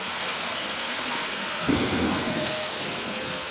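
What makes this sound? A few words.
thunderstorm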